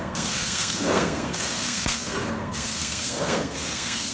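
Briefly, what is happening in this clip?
Prima CNC fiber laser cutting a run of holes in aluminum sheet.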